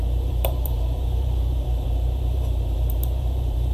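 Steady low electrical hum on the recording, with a computer mouse clicking twice, about half a second in and again about three seconds in, each time a quick press-and-release pair.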